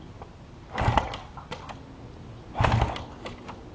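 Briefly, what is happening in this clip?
Six kick-starter strokes on a cold 1971 Honda CL175's parallel-twin.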